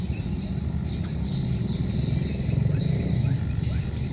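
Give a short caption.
Outdoor ambience: a steady low rumble under a high hiss.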